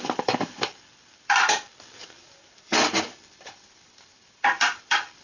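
Kitchen utensils and containers being handled: a run of short clatters and clicks, with the loudest, a sharp knock, about three seconds in, and three quick clatters near the end.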